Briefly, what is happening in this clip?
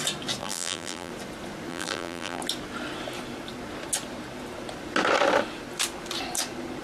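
Close-miked eating: scattered sharp wet mouth clicks and smacks while chewing seafood boil and licking sauce from the fingers.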